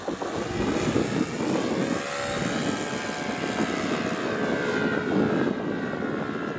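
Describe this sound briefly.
OS FS-95V four-stroke glow engine of a radio-controlled L-4 Grasshopper model plane, running steadily in flight.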